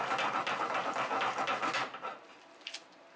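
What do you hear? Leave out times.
Cream sauce sizzling and bubbling in a hot frying pan as spaghetti is stirred and tossed in it with metal tongs, with clicks of the tongs against the pan. It comes in three bursts.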